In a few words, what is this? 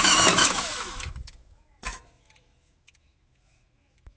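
engine cranking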